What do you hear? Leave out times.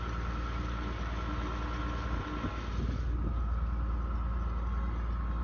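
International 856 tractor engine running steadily, heard from the driver's seat, with a steady whine on top.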